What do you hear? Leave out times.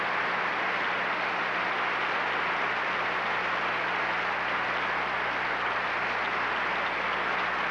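A steady, even hiss-like noise with a low steady hum under it, unchanging throughout.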